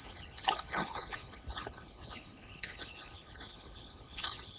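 Steady, high-pitched chorus of insects from the swamp woods, with a few faint short clicks and rustles.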